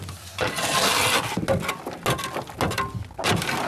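Miner's hand tool scraping and striking rock while digging cobalt ore by hand: a rasping scrape about a second in, then several sharp, irregular knocks.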